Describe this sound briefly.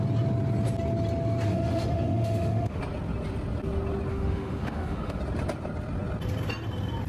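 Factory machinery running in a leaf spring shop.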